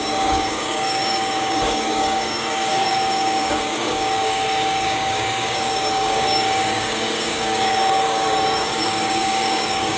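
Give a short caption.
Cordless stick vacuum running steadily over carpet: a constant motor whine over the rush of air and brush roll.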